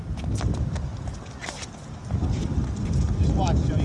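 Scattered sharp taps of a soccer ball being kicked and sneakers striking a hard court surface, over steady wind rumble on the microphone.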